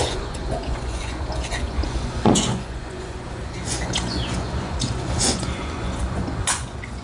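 Close-up eating sounds: wet chewing and lip-smacking from food eaten by hand, with scattered clicks and scrapes of brass plates and bowls and one louder knock about two and a half seconds in, over a steady low hum.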